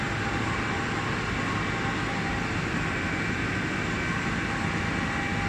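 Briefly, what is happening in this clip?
Steady machine running noise with a low hum and a few faint, constant high whine tones, unchanging throughout.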